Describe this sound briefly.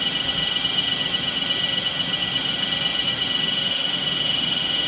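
A steady high-pitched drone, several even tones held without a break or change in level.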